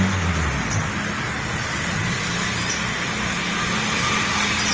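Modified Honda cafe racer motorcycle's engine running, louder for about the first second and then settling to a steady low idle.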